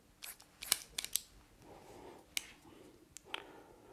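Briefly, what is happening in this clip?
Copy of Leatherman Raptor trauma shears snipping through a cotton T-shirt.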